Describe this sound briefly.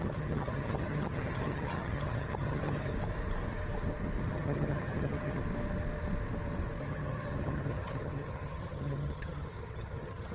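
Wind buffeting the microphone and tyres rolling on asphalt as a bicycle is ridden along a paved path, with a steady hum underneath.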